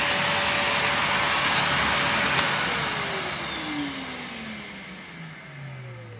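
Henry HVR200 cylinder vacuum cleaner running with a steady whoosh and whine. About two seconds in it is switched off, and the motor spins down, its whine falling in pitch and fading away. The owner judges the motor to be in excellent, healthy shape.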